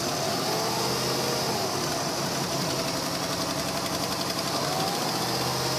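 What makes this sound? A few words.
car engine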